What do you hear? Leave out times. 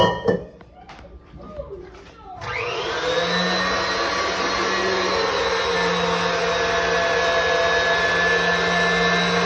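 A sharp knock.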